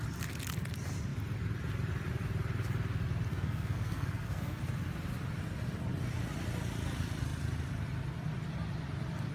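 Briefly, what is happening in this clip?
A motor vehicle engine running steadily, a low rumble.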